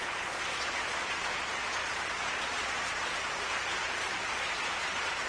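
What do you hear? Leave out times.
Audience applauding.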